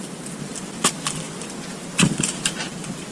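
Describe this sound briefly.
A small axe splitting short firewood rounds.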